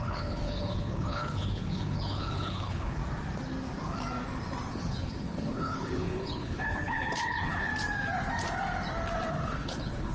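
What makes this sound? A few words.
rooster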